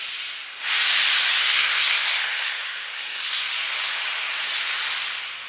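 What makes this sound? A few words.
steam locomotive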